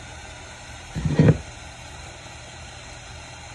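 Small propane torch burning with a steady, even hiss. About a second in, a brief, loud low sound cuts in for under half a second.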